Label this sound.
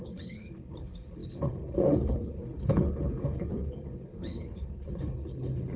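finch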